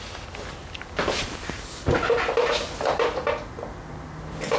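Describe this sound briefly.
Handling noise: scattered light knocks, clicks and rustling.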